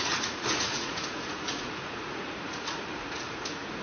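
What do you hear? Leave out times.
Handling noises from a plastic powder canister and a packet of instant tea premix.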